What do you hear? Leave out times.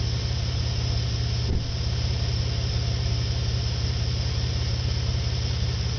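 1992 Toyota 4Runner engine idling steadily while its air conditioning is being charged with R134a refrigerant.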